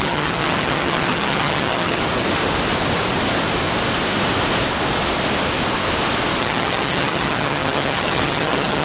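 Steady rush of whitewater rapids on a river, a constant even noise without breaks.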